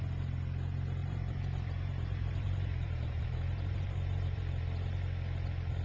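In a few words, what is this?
motorcycle engine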